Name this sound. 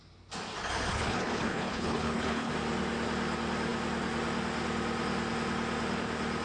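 loader engine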